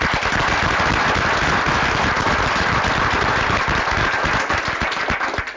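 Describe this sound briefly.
Audience applauding: a few scattered claps.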